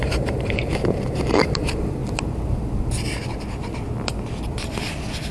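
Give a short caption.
Handling noise on a small SJCAM C100+ camera clipped to a shirt: fabric rubbing and scratching against its microphone.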